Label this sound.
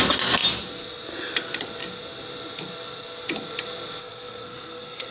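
allen key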